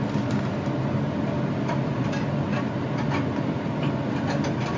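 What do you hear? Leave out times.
A covered wok of squid and napa cabbage cooking on the stove: a steady low rushing hum from the burner and kitchen. It is broken by a few sharp clicks and pops from the wok and lid.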